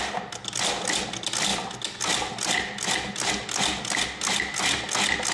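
Countertop food processor being pulsed to chop whole chickpeas with tahini, lemon juice and garlic: the motor and blade come in rapid short bursts, about four a second, as the beans break down toward a paste.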